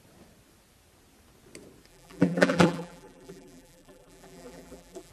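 Rubber vacuum hose being pushed onto the port of a new canister purge solenoid by hand: a light click about two seconds in, then a short, loud rubbing squeak lasting about half a second.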